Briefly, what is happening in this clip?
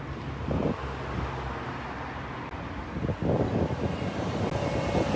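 Street traffic.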